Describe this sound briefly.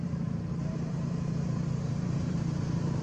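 An engine running steadily: a constant low hum over an even hiss.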